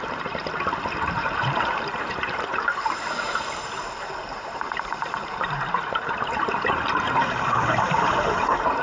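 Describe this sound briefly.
Underwater sound of a scuba diver breathing through a regulator.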